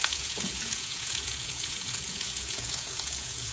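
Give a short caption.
Raw minced-meat kebabs sizzling as they fry in a preheated nonstick pan.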